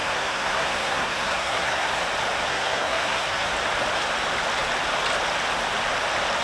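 Creek water running over a rocky bed, a steady rush of flowing water.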